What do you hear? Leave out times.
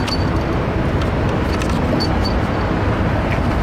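Steady street traffic noise.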